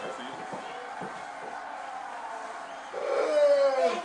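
Steady crowd noise from a televised baseball game. About three seconds in, a single drawn-out voice with a slightly falling pitch comes in, louder than the crowd.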